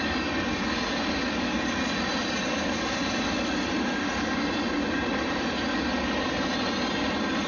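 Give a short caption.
Florida East Coast Railway freight train's gondola cars rolling past, a steady, continuous noise of steel wheels on rail that holds level throughout.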